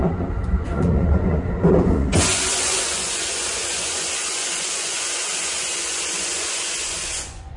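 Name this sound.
running water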